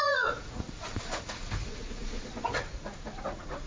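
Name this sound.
rooster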